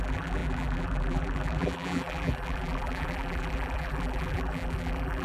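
Road vehicle driving: a steady low engine and road-noise rumble heard from inside the vehicle, with a few light knocks about two seconds in.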